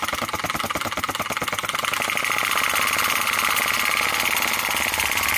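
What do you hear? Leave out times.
Enjomor flame licker (vacuum) engine running fast on an open flame, making a rapid, even clatter; it is running well, its cylinder freshly honed and deburred.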